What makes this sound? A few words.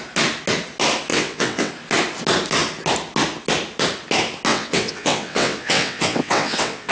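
punching ball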